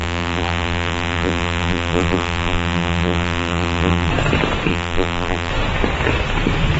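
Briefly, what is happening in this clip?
Rain falling on wet paving, plants and the pool: a steady hiss with scattered individual drops ticking.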